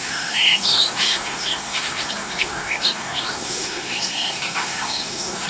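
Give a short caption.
Small birds chirping and calling repeatedly.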